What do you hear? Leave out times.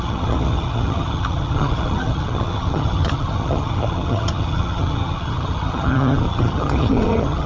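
Auto-glass urethane cutting blade being struck and worked along the edge of the glass.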